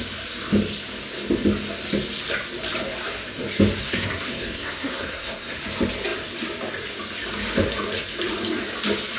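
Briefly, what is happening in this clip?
Kitchen tap running into a stainless steel sink while dishes are washed with a sponge under the stream.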